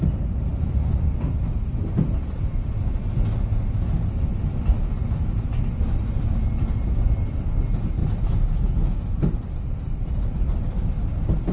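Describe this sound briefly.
Moderus Beta MF15 AC tram running along the track: a steady low rumble of wheels and running gear, with a few separate clicks from the wheels over the rails.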